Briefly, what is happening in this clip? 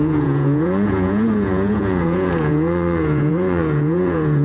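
Snowmobile engine running hard through deep powder.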